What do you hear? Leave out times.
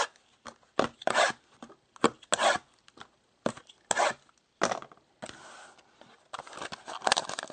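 Plastic shrink-wrap being torn and peeled off a trading-card hobby box, crinkling and crackling, with sharp clicks and taps as the cardboard box is handled.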